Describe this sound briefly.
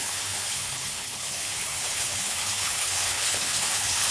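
Beef shank pieces frying in hot oil in a pressure cooker pot, a steady sizzle.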